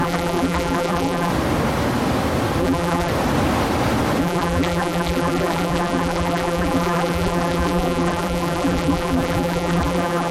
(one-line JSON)
{"title": "夢谷瀑布, 仁愛鄉, Taiwan - Waterfall and Stream", "date": "2016-12-13 10:21:00", "description": "stream, waterfall\nZoom H2n MS+ XY", "latitude": "24.02", "longitude": "121.09", "altitude": "831", "timezone": "GMT+1"}